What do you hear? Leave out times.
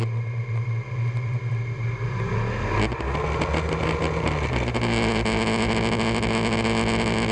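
Three Evinrude 300 V6 two-stroke outboard motors running at low throttle with a steady low hum.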